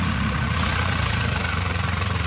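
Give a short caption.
Swaraj 855 tractor's three-cylinder diesel engine running steadily under load as it pulls a rotary tiller through the soil.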